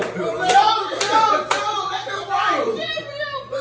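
People talking over each other in a room, with four sharp hand claps about half a second apart in the first two seconds.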